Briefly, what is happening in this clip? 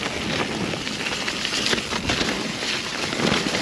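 Mountain bike riding down a rough, rocky trail: steady tyre noise on dirt and stone with frequent knocks and rattles from the bike over rocks and roots.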